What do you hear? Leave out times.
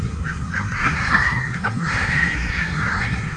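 A small flock of domestic ducks quacking again and again, with other birds calling behind them.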